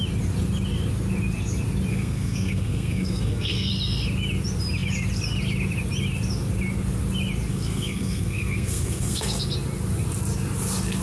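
Low steady hum of a mass of honeybees on the open hive, with songbirds chirping throughout and a few faint clicks near the end.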